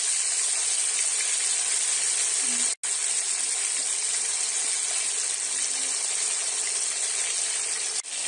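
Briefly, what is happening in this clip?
Pieces of carp shallow-frying in hot oil, a steady sizzle.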